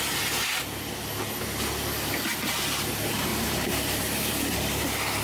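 Vacuum cleaner running with a long hose, its nozzle sucking up flies from the cockpit surfaces: a steady rushing hiss, loudest about half a second in, then a little quieter, with a few faint clicks.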